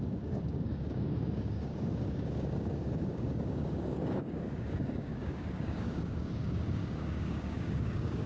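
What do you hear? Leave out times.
Wind rushing over the microphone together with road and engine noise from a moving scooter: a steady, dense rumble.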